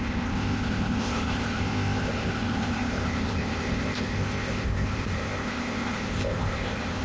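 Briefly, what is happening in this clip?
Diesel engine of a Bull backhoe loader running at a steady pitch while its rear backhoe arm digs.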